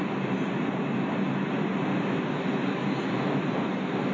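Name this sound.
subway train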